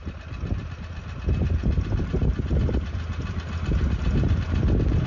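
Strong storm wind buffeting a phone's microphone: an irregular, gusting low rumble that grows louder after about a second and a half.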